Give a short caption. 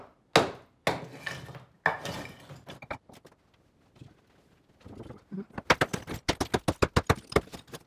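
Chunks of broken brick and mortar rubble knocking and clattering against each other as old masonry is broken out and cleared.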